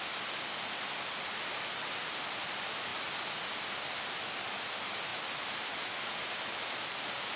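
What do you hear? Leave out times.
A 100-foot waterfall pouring: a loud, steady, unbroken rush of falling water.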